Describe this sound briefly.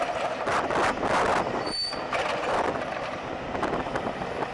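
Case 580 Super M backhoe's four-cylinder diesel engine running steadily, with gusty wind buffeting the microphone.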